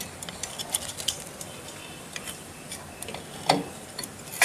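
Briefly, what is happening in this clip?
Irregular metallic clicks and clinks of drum-brake shoes and return springs being handled and fitted onto a Bajaj three-wheeler's rear brake backplate, with a few sharper knocks among them.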